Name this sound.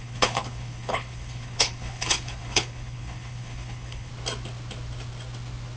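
hardware parts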